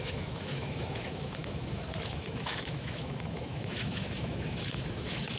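Insects chirring steadily in the background, an even high drone, with faint rustling and a few soft clicks from someone moving through the brush.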